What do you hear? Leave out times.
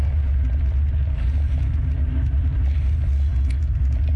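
Loud, steady low rumble of wind buffeting the microphone while riding a road bicycle, with road noise underneath.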